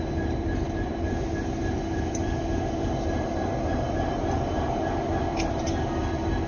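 WDP4D diesel-electric locomotive idling close by: a steady low engine rumble with a constant hum over it, and a few faint clicks.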